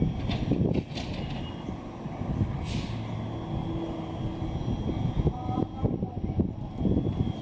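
JR West 207 series electric train standing at the platform, its equipment giving a steady hum over a low rumble, with a faint high whine. A brief hiss comes about two and a half seconds in.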